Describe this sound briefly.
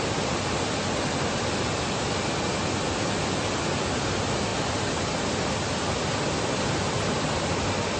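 Wide, low waterfall cascading over broad rock ledges: a steady, unbroken rush of falling water.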